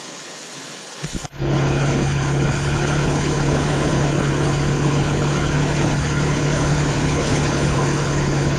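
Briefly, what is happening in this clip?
Stream water running.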